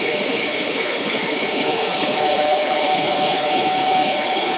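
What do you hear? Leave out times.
Vacuum cleaner running steadily, a high motor whine over rushing air, as it sucks up sanding dust from a wooden deck.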